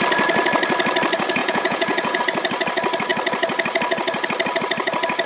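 Briggs & Stratton 14.5 HP overhead-valve single-cylinder engine being cranked over by its electric starter, with a compression gauge in the spark-plug hole and the engine not firing. It starts suddenly and runs as a steady, rapid, even rhythm with a whine over it. The gauge reads a good 123 psi cold, the sign of a strong, healthy engine.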